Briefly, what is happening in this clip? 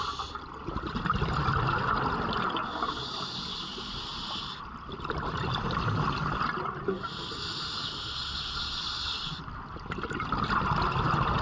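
Scuba diver breathing through an open-circuit regulator underwater.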